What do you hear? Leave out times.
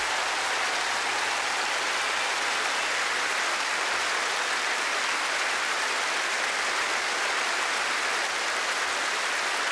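Large arena crowd applauding steadily.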